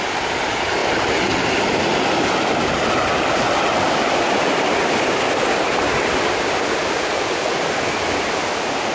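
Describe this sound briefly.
Ocean surf breaking and washing up a flat sand beach: a steady rush of waves and foam.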